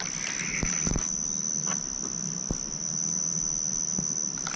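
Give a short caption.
A faint, steady, high-pitched insect trill, with a few scattered soft clicks.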